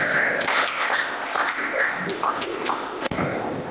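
An irregular run of short, sharp clicks and taps, with a quiet voice in between.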